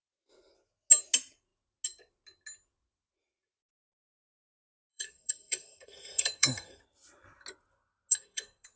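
Scattered metallic clicks and clinks of hand tools and loose bolts on engine brackets as they are being unbolted, with a quiet gap in the middle and a duller knock about two-thirds of the way through.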